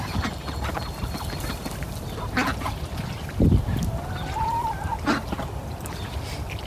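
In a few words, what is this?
duck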